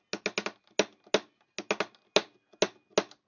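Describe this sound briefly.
Wooden mallet striking the handle of a steel chisel again and again, chopping a mortise into a frame of laminated wood strips.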